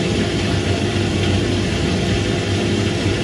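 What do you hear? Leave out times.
Bosch front-loading washing machine running its wool cycle, the drum motor humming steadily as the drum turns a single wet jumper.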